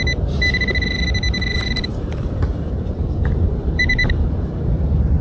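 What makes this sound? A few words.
pinpointer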